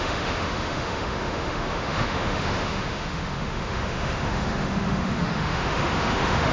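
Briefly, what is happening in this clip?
Sea waves breaking and washing up a beach.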